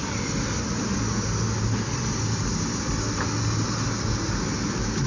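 Steady outdoor background rumble with a low hum running under it.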